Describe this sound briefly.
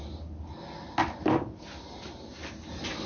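Handling noises of test leads and wire clips being moved and connected on a tabletop: several sharp clicks and knocks.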